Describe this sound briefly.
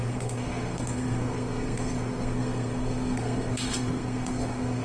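Irregular clicks of a computer keyboard and mouse as objects are cloned and moved in 3D modelling software, over a steady low hum.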